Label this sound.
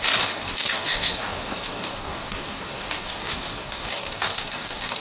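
bottle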